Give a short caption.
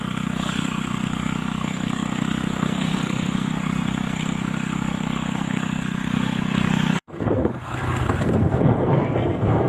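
Engine of the roofed motor vehicle being ridden, running steadily while it drives along, heard from on board with road and wind noise.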